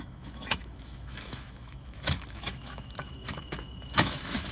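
Steel pry bar scraping and clinking in a crack between broken slabs of concrete: scattered faint metallic clinks and knocks, the loudest about four seconds in.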